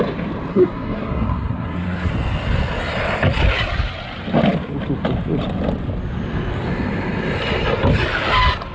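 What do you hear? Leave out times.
Brushless electric motor of a 1/6-scale Redcat Shredder RC truck running on dirt.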